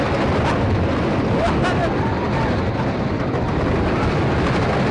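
Thunderhead, a wooden roller coaster, with its train running at speed, heard from the front seat: a loud, steady rumble and clatter of the train on the wooden track under heavy wind noise on the microphone.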